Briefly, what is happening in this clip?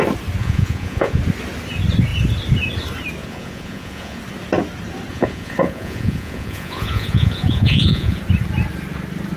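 Solid teak door pull handle being handled: about five sharp wooden knocks and taps, with low rumbling handling noise in between.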